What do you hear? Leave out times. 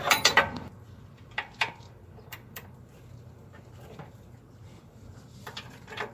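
Ratchet wrench clicking in quick runs and single clicks as it works a lower control-arm pivot bolt loose.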